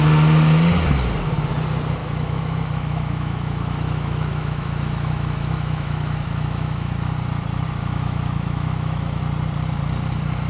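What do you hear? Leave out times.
Yamaha MT-09's inline three-cylinder engine running at low revs.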